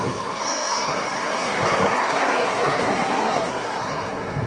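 A CrossCountry Class 170 Turbostar diesel multiple unit passing, its engines and wheels on the rails swelling to a peak about two seconds in and then fading. A brief high whine sounds near the start.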